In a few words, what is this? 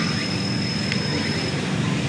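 bird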